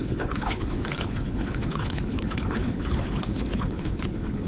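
Water lapping against a small aluminium boat's hull under a steady low rumble, with scattered light clicks and knocks throughout.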